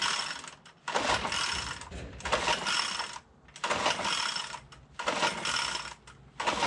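Recoil starter of a Troy-Bilt backpack blower pulled about seven times in a row, roughly one pull every second and a third. Each pull is a short whirring rattle, and the engine never fires. The pulls feel smooth, which the owner takes for no compression.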